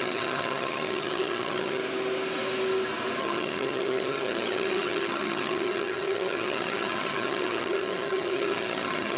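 Workhorse upright vacuum cleaner running steadily while it is pushed over carpet: an even rushing hiss with one constant hum tone underneath.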